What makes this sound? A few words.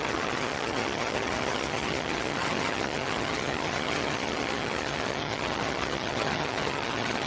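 waterfall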